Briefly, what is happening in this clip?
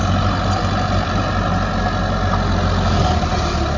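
Heavy diesel engines of construction machinery, a bulldozer and dump trucks, running steadily.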